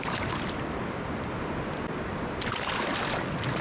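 Steady rush of river water, with splashing about half a second in and again, louder, from about three seconds in, as a hooked coho salmon thrashes in the shallows while being handled for release without a net.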